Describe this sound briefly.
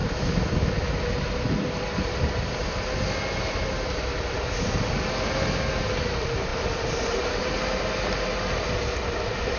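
An 8x8 trial truck's engine running steadily as the truck crawls down a steep, rutted dirt slope, a low rumble with a whine that wavers slightly in pitch.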